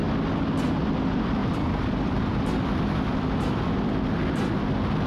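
Honda Rebel 500's parallel-twin engine running steadily at highway cruising speed, under a heavy rush of wind and road noise.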